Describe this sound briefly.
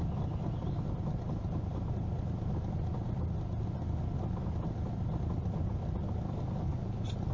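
A steady low rumble.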